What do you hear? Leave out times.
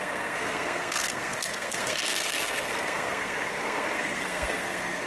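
Shark Rotator Professional Lift-Away upright vacuum running steadily with a high whine, pulling up a test mix of crunchy debris and fluff.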